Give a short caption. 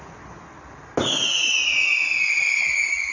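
Fireworks.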